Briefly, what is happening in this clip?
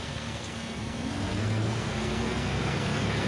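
Scania N94UB bus's diesel engine, heard from inside the saloon: a steady idle while queued.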